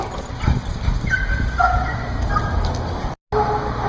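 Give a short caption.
A group of large dogs barking and yipping. The barks come singly or in short clusters, with gaps between them.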